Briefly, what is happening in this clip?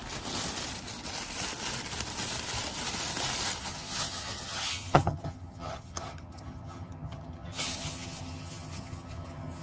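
Thin plastic carrier bag crinkling and rustling as it is handled and pulled up off a potted cactus.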